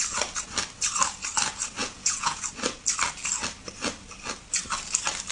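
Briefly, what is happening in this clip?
Hard crushed ice being bitten and chewed close to a microphone: a dense, irregular run of sharp crunches, one after another.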